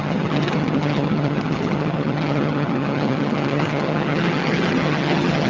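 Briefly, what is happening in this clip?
1920 Scenic Railway wooden roller coaster train running along its track.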